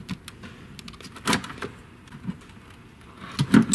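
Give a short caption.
Steel bar stock and hand tools clinking and clattering as they are handled, in three bursts of sharp metallic knocks.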